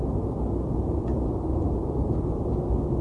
Soundscapes > Other
AMBAir-Samsung Galaxy Smartphone, MCU Quiet, Nighttime Nicholas Judy TDC
A quiet nighttime air ambience.
air, ambience, nighttime, Phone-recording, quiet